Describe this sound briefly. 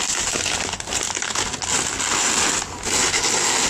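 Foil chip bag crinkling and crackling as it is handled and pulled open by hand, with short lulls along the way.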